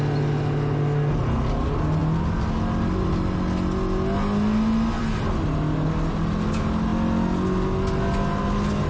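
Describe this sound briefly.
Opel Rallye Kadett rally car's engine heard from inside the cabin.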